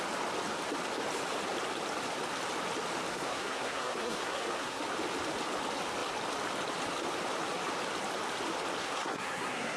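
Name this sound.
stream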